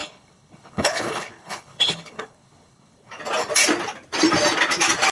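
Ceramic bowls and dishes clinking against one another and rattling in plastic crates as they are sorted, in several short bursts with pauses between, loudest near four seconds in.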